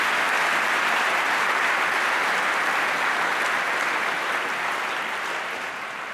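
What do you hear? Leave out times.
Large audience applauding, steady and loud.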